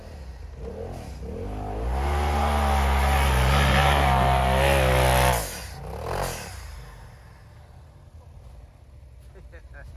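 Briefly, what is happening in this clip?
Side-by-side UTV engine revving hard in deep snow, its pitch climbing and falling in three long bursts.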